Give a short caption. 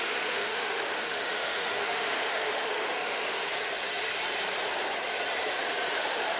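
Passenger coaches of a long PKP Intercity train rolling past on the rails: steady wheel-and-rail noise with clickety-clack over the joints.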